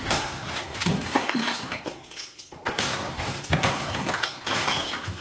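Chaotic crashing and clattering with glass clinking, many sharp knocks in quick succession, as a man thrashes about a room cluttered with bottles. A short rising yell comes right at the start.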